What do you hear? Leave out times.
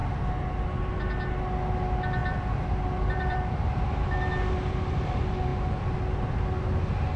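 In-cab noise of a DAF truck driving at road speed: steady diesel engine and tyre rumble with a steady whine.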